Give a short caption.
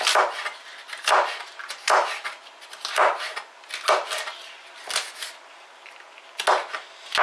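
Kitchen knife chopping cabbage on a plastic cutting board.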